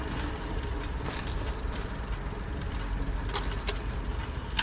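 Bicycle riding on a concrete path: a steady rushing noise of wind over the microphone and tyres rolling, with a few sharp clicks and rattles from the loaded bike.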